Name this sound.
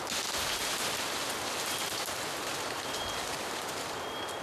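knocks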